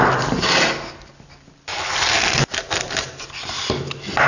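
Ballpoint pen scratching lines across a wooden block along a ruler: three scratchy strokes, with a few light clicks of the ruler and pen between them.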